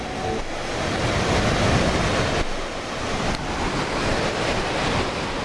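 Steady rush of a waterfall on a rocky river, an even noise with no breaks.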